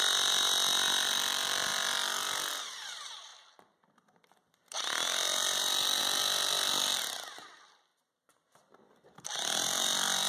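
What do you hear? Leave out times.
Hiltex 10513 electric rotary hammer in hammer-only mode, its pointed chisel bit breaking up a concrete floor.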